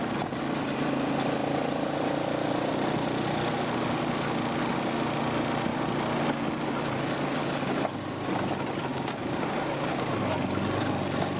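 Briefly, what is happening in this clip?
Quad bike (ATV) engine running steadily as it is ridden over a dirt trail, heard from on board.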